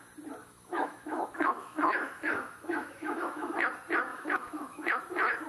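Günther's frog calling with its paired vocal sacs: a quick series of short, repeated notes, about three a second.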